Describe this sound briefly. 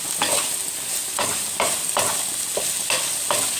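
Diced fried tofu with shallots and green chilies sizzling in a nonstick wok, stirred with a wooden spatula.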